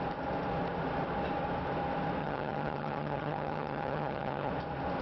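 Amtrak passenger train running at speed, heard from inside the carriage: a steady rumble of the train in motion with a steady whine held at one pitch.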